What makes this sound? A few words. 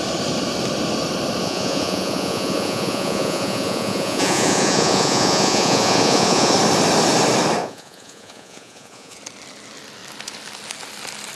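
camp stove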